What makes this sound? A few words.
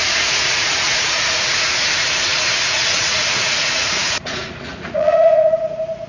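steam locomotive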